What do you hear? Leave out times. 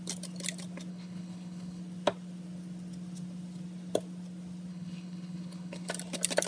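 A kitchen knife and fingers scraping and knocking the seeds out of peeled eggplant pieces: scattered sharp clicks and short scraping rustles.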